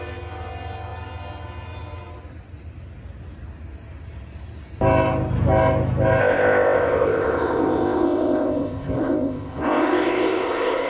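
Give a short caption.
Diesel freight locomotive's air horn sounding a multi-note chord as a horn salute, over the low rumble of the passing train.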